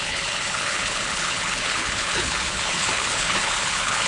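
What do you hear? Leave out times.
Semolina and vegetable pancake batter sizzling in hot oil in a nonstick pan.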